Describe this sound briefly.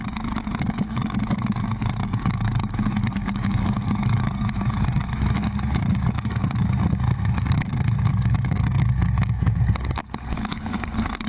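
Buell XB9SX's air-cooled V-twin engine running while the motorcycle is ridden, heard from a camera on the handlebars. The sound is loud and steady.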